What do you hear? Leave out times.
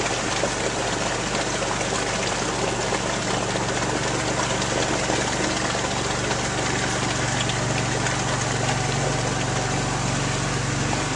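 Small engine of a tracked Amphicat amphibious ATV running steadily under load as it churns through shallow muddy water, with a constant rush and splash of water from the tracks.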